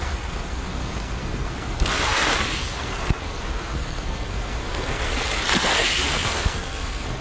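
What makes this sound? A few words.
sea waves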